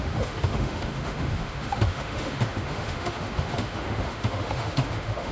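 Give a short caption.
Water lapping and slapping against a small paddleboat's hull, with wind buffeting the microphone in irregular low thumps.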